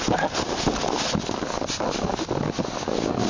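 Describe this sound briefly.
Wind buffeting a phone microphone outdoors. It starts as a heavy low rumble.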